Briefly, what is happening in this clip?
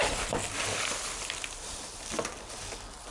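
Dry straw packing rustling and crackling as hands dig through it in a cardboard box.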